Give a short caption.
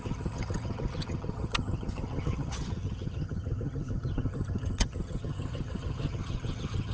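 A small engine running steadily with an even, fast pulse.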